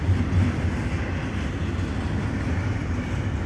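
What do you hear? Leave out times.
Double-stack intermodal freight train rolling past: a steady, loud rumble of container-laden well cars on the rails, with wheels clicking over rail joints.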